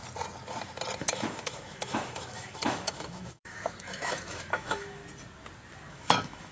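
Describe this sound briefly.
Scattered metal clicks and clinks of a screwdriver and hand on the carburettor cover and screws of an LML Vespa Select 2 scooter as the cover is unscrewed and taken off.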